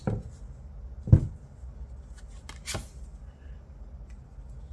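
Cards being handled and laid down on a board: a few light taps and clicks, the loudest about one and a half seconds in.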